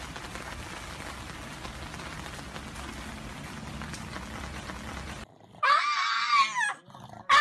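Steady hiss of rain falling on pavement, which cuts off about two-thirds of the way through. Then a pug gives two drawn-out, high whining howls, each lasting about a second and dipping and rising in pitch.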